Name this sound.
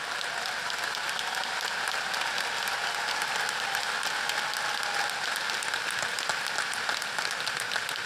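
applause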